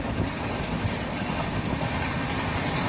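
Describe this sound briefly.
Pallavan Express passenger train running along the track: a steady rumble and rattle of the coaches, with frequent sharp clicks of the wheels over rail joints.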